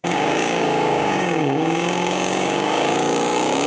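Supercharged 5.7 Hemi V8 of a Dodge Charger held at high revs during a burnout with the rear tyres spinning. It starts abruptly, and its pitch sags about one and a half seconds in, then climbs again.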